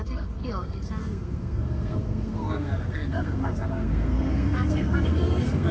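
Low rumble of a moving bus's engine and road noise heard from inside the cabin, growing louder about three and a half seconds in.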